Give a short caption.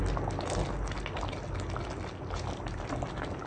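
Thick chicken stew simmering in a pot, bubbling with many small irregular pops.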